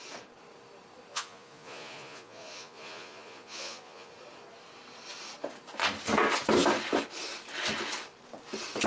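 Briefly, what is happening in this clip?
A chair knocking, rattling and scraping as a person bound to it with duct tape struggles against it: a few light knocks early on.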